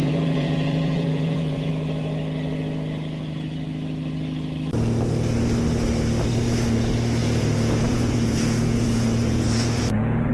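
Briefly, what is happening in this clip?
Boat engine running at a steady drone over rushing wake water and wind on the microphone. The tone and mix change suddenly a few times.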